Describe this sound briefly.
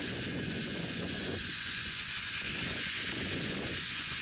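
Zipline trolley pulleys running along the steel cable with a steady high whine, under loud wind rush on the microphone that comes and goes.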